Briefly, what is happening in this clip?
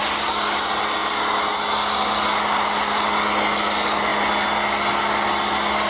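AR Blue Clean electric pressure washer running with a foam cannon on its gun, spraying shampoo foam onto a car.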